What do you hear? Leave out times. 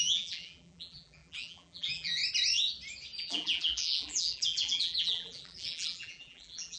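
Caged goldfinches and Raza Española canaries singing together: a continuous, rapid twittering warble.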